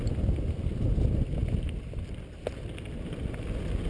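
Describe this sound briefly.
Wind buffeting the microphone over the rumble of a mountain bike rolling fast down a dirt singletrack.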